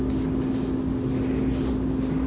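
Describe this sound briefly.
Soft, scratchy rubbing of a brush working clear furniture wax onto a small painted knob, in short irregular strokes, over a steady low hum.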